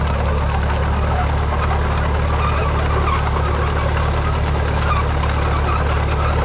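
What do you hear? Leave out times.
1937 Allis-Chalmers Model M crawler's 4.9-litre four-cylinder petrol/TVO engine running steadily under load while pulling a trailed plough.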